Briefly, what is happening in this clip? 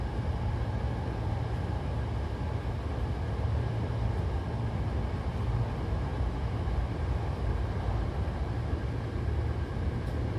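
Hankyu commuter train running along the line, heard from inside the passenger car: a steady low rumble with a faint steady hum above it.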